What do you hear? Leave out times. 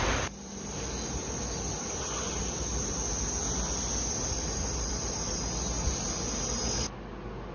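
A cicada chorus buzzing steadily and high-pitched.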